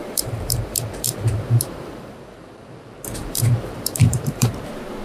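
Scattered light clicks of a computer mouse and keyboard, about six in the first two seconds, then a second of dead silence, then more clicking.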